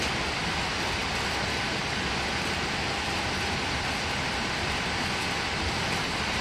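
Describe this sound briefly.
Boeing 747-8's GEnx-2B engines heard inside the cabin: a steady hum.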